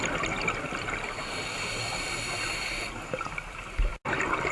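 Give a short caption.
Scuba regulator exhaust heard underwater.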